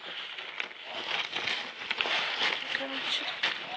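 Plastic liner of an opened feed sack crinkling and rustling as it is handled, an uneven crackle of plastic.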